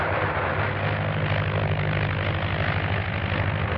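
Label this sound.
aircraft engine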